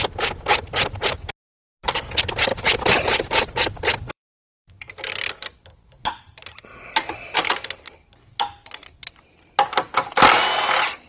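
Ratchet clicking in quick runs, about five clicks a second, as it turns a rivet-nut setting tool to set a rivet nut in the frame rail; after a pause come a few light clicks and rubbing, then a sharp knock near the end.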